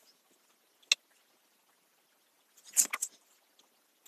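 A few light clicks and taps from handling an oscilloscope probe on a circuit board's chip pins: a couple near the start, one sharp tick about a second in, and a short cluster of clicks a little past three seconds.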